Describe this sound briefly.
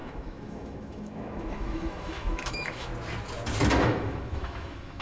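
1929 ASEA traction freight elevator, modernised by Stockholms Hiss-service, on a ride.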